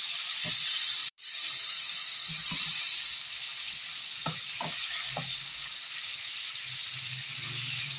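Bone-in meat, tomatoes and spices sizzling in oil in a nonstick wok, with a wooden spoon stirring and now and then knocking or scraping against the pan. The sound drops out for an instant a little over half a second in.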